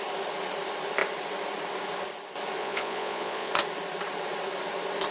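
Steady hiss with a few short, light clicks, the loudest about three and a half seconds in: small glass bowls being handled while eggs are tipped into a glass mixing bowl of flour.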